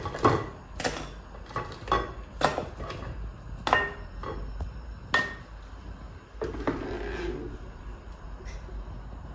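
Bowl and plates knocking and clinking on a kitchen counter as pieces of dried fish are gathered into a bowl: about eight separate strikes, two of them ringing briefly like crockery.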